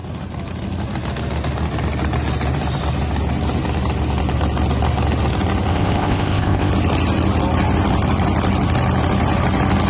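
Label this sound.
race car engine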